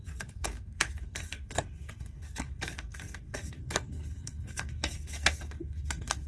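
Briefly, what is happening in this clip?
A deck of oracle cards being shuffled by hand.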